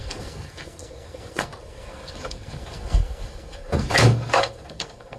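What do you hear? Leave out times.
An office door being handled, opened and shut: scattered knocks and rattles.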